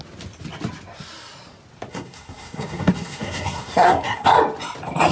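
French bulldog barking at birthday balloons: faint shuffling at first, then three sharp barks in the last second and a half.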